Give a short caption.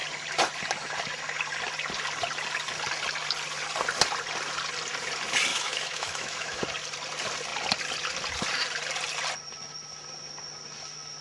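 Tropical rainforest ambience dominated by a dense insect chorus: a steady high whine over a fast, rasping pulse.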